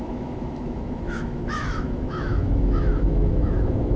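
A crow cawing: a string of short caws with a falling pitch, starting just over a second in, each fainter than the one before, over a low drone that swells.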